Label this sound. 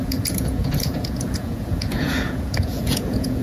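hex wrench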